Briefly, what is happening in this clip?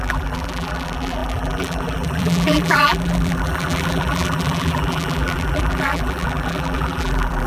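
City bus engine running inside the cabin.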